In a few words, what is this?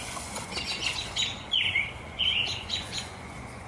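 bird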